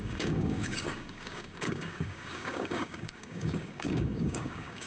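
Handling noise from a body-carried camera: clothing rustling and rubbing against it, with four sharp knocks at uneven intervals.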